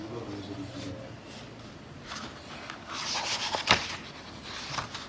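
Paper pages of a hardcover comic book turned by hand, rustling, with a sharp snap of paper about three and a half seconds in.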